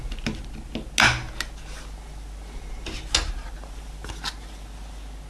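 Hands handling a cardboard digipak CD case with a clear plastic tray: a sharp click about a second in as the disc comes off the tray's centre hub, then a few softer plastic clicks and the rustle of the cardboard panels.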